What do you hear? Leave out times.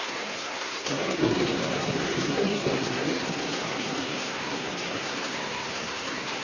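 Heavy rain falling steadily, with thunder rolling in about five separate rumbles that swell and fade.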